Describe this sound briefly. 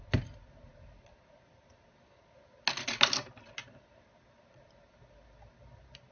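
Clicks and handling noise from a disassembled Xiaomi Redmi Note 10S being worked on with fingers and tweezers.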